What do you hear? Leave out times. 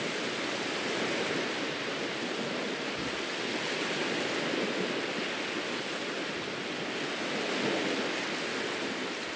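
Ocean surf washing onto a beach: a steady hiss of water that swells and eases now and then.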